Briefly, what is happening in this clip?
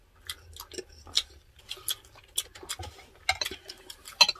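Metal spoon and fork tapping and scraping on ceramic plates during a meal: a string of small, irregular clicks.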